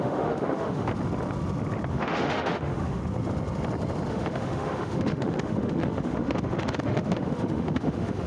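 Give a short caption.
Steady wind noise buffeting the microphone of a phone on a moving motorcycle, with the motorcycle's running and road noise underneath.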